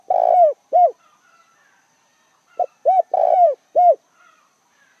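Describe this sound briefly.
Spotted dove cooing.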